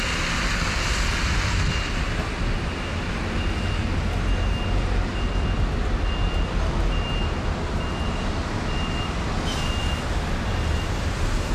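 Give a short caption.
Road traffic around a bus station: a steady low rumble of bus engines and tyre noise on wet road.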